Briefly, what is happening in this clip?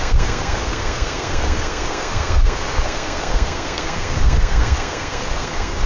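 River water running steadily over a small waterfall, a constant even rush, with irregular low rumbles underneath.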